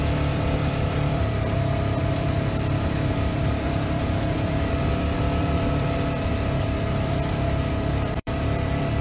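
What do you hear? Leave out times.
Off-road side-by-side's engine running steadily as it drives along a dirt trail, heard from on board.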